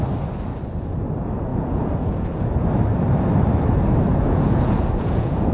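Steady rushing noise of skiing downhill: wind buffeting the action camera's microphone together with skis sliding on snow, slowly growing louder as speed builds.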